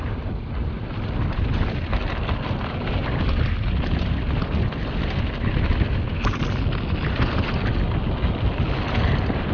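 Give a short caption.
Mountain bike descending a rough dirt trail: heavy wind rumble on the microphone, with frequent knocks and rattles from the bike over the bumps.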